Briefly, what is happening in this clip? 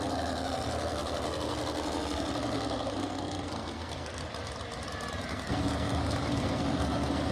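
Pro stock 4x4 pulling truck's engine running.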